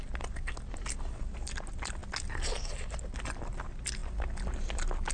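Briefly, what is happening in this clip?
Close-miked eating: a person chewing and biting into curried chicken and rice eaten by hand, with frequent short wet mouth clicks and smacks.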